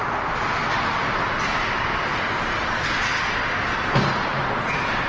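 Hockey game rink noise: a steady hiss of play and arena sound, with a single thud about four seconds in.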